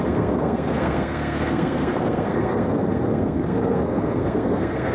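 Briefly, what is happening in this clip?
ATV engine running steadily under way.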